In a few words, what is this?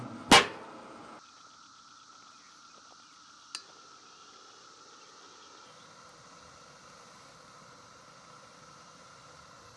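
grill lid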